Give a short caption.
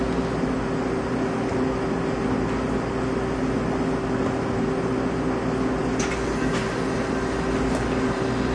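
Steady droning hum throughout.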